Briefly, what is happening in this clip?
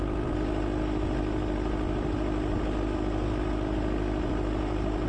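Volvo BM 6300 backhoe loader's diesel engine running steadily while the machine drives, heard close from the driver's seat just behind the upright exhaust stack.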